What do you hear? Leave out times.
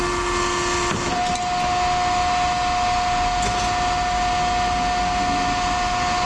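A machine running with a steady whine, its tone dropping out briefly a few times, with occasional knocks.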